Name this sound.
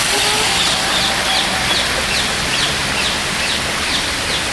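waterfall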